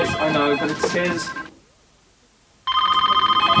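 Office telephones ringing over the chatter of people talking on the phone. The sound drops out to near silence for about a second before halfway, then comes back abruptly with a phone ringing and more talk.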